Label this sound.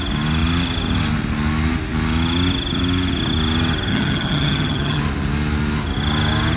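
insect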